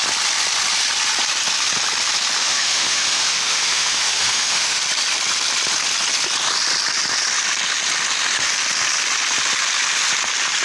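Heavy downpour: a steady, dense hiss of rain, with streams of runoff water pouring from drain pipes in a stone wall.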